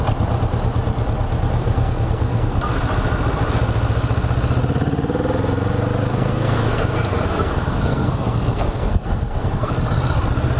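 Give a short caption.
Kawasaki Vulcan S 650's parallel-twin engine running at low speed in traffic.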